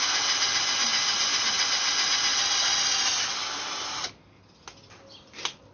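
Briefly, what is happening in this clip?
Cordless drill running steadily with a high motor whine as it bores a hole into a wooden board.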